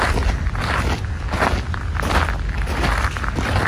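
Footsteps crunching on a gravel path, about two steps a second, over a low steady rumble.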